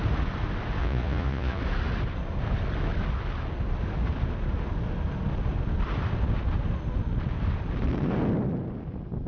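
Wind rushing over a motorcycle-mounted action camera's microphone at road speed, with a Kawasaki Ninja 250's parallel-twin engine running underneath. The hiss eases about eight and a half seconds in.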